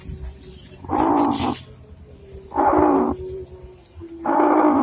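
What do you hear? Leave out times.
Broody hen sitting on her eggs growling at a hand near her head.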